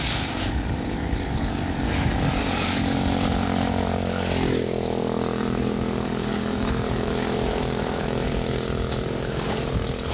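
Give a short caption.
A small engine passing by.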